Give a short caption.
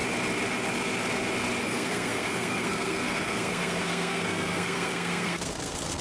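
Vehicle driving on the road: a steady engine drone with tyre and wind noise, with no rise or fall in pitch.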